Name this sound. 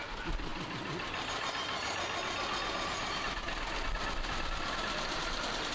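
car engine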